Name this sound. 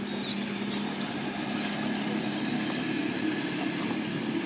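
monkey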